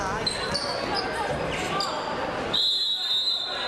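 Basketball shoes squeaking in short chirps on a hardwood gym floor, with players' voices, during a scramble for a loose ball. Near the end a referee's whistle is blown once, a high steady blast lasting just under a second.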